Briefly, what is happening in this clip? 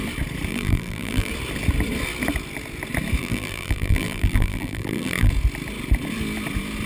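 Two-stroke enduro dirt bike, a KTM 200 XC, riding a rough rocky trail, the engine revving up and down with the throttle.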